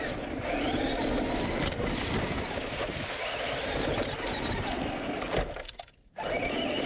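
Traxxas Rustler 4x4 RC truck driving hard, heard from a camera on the truck: the electric motor and drivetrain whine, rising in pitch as it accelerates, while the tyres crunch and crackle over dry leaves, twigs and dirt. The sound drops away briefly about three-quarters of the way through, then picks up again.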